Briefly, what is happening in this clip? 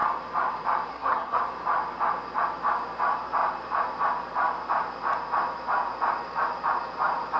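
HO scale Broadway Limited Imports GM&O light Pacific 4-6-2 model steam locomotive.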